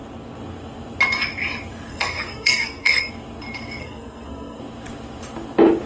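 A spoon clinking about four times against the rim of a bowl with a short ring as cream is scraped out. Near the end a few dull knocks as a small ceramic bowl is set down on a wooden board.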